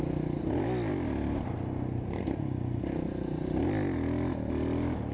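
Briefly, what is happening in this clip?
Honda CRF 230F single-cylinder four-stroke trail bike engine running under way. Its pitch holds steady in stretches and steps between them as gears change.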